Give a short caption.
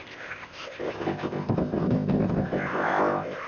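Ragged, rasping breathing and growls from the infected passengers.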